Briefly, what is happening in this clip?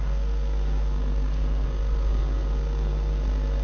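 Steady low electrical hum with a faint hiss: the background noise of the recording microphone.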